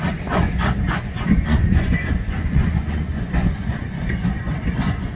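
Carriages of a steam-hauled train rolling away along the track. The wheels rumble low, with rhythmic clicks over the rail joints that thin out after about the first second as the train draws off.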